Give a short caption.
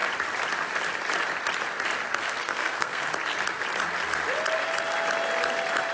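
Theatre audience applauding loudly and steadily at a curtain call, a dense sound of many hands clapping.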